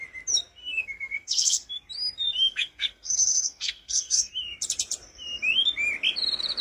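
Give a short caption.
Hill blue flycatcher (tledekan gunung) singing without pause: a fast, varied stream of clear whistled notes and quick rising and falling glides.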